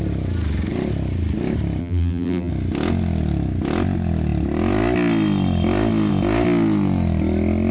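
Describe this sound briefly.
Yamaha R15 V4's single-cylinder engine running through an aftermarket slip-on muffler held in place by hand for a sound test. It idles with short blips.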